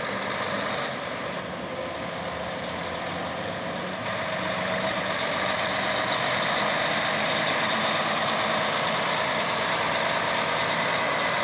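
Diesel engine of a 2016 Western Star semi tractor, a Detroit DD13, running as the truck drives slowly across the lot. The engine note is steady and grows a little louder from about four seconds in.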